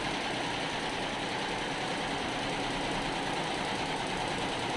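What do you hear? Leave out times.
Multi-head computer embroidery machine running steadily as it stitches.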